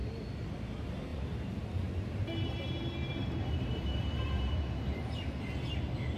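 Steady low rumble of city road traffic, with a brief vehicle horn toot near the middle.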